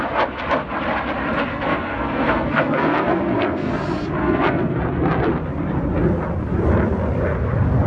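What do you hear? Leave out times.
F-16 fighter jet's single turbofan engine.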